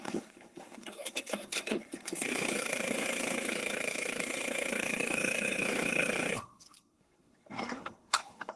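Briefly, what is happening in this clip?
Air-over-hydraulic pump of a shop press pressing apart a Yamaha 701 crankshaft. First comes rapid clicking and chattering.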